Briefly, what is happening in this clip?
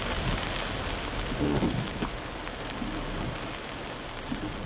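Heavy rain beating on a car's roof and windshield, heard from inside the cabin as a steady, loud hiss.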